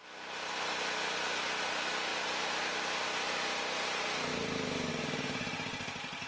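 Generac GP5500 portable generator's single-cylinder engine running steadily, then shut off about four seconds in: it drops in pitch and chugs down with slowing, fading pulses as it coasts to a stop.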